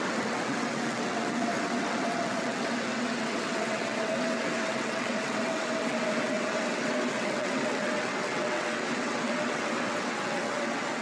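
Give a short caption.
Seoul Metro Line 1 VVVF inverter electric train pulling into the station and braking: a steady rumble of wheels on rail, with a low hum and a higher electric whine that slowly falls in pitch as the train slows to a stop.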